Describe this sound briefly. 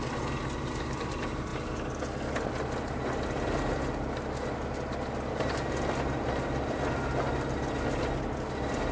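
Tractor engine running steadily while driving a homemade brush crusher that chops willow and pine saplings, with irregular sharp cracks and snaps of wood being shredded; heard from inside the cab.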